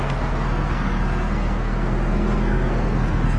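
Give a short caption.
2008 Mercedes-Benz E63 AMG's hand-built 6.3-litre V8 idling through its quad AMG exhaust outlets, a steady low grumble. It grows steadily louder as the microphone closes in on the tailpipes.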